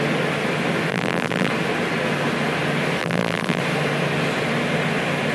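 A steady, loud engine drone with a low hum under an even rushing noise, holding level throughout with no breaks.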